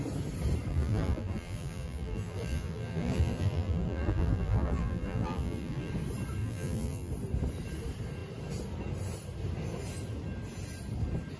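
Loaded freight wagons rolling past close by: steel wheels rumbling on the rails with occasional clacks.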